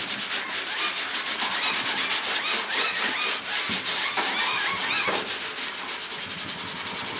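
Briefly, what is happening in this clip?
A rag dampened with wax and grease remover rubbed briskly back and forth over a painted pickup door, in quick, even strokes. The solvent is wearing back hand-painted lettering to make it look aged.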